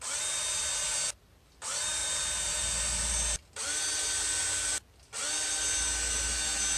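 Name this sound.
cordless drill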